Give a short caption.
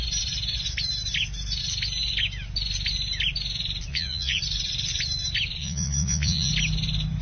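Prenjak bird calling.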